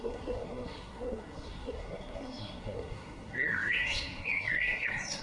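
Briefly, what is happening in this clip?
Birds chirping.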